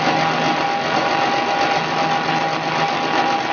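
Electric-motor-driven chaff cutter (chopper) running steadily with no load, a constant whine over a loud mechanical rush.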